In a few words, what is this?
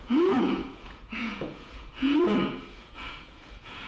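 human voice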